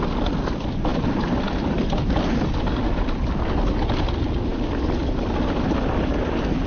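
Mountain bike descending a dirt trail: steady wind noise on the microphone and tyres rolling over dirt and rock, with scattered small clicks and rattles from the bike.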